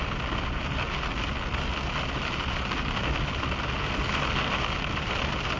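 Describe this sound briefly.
Steady road noise of a car driving at speed: tyre and engine noise, even throughout.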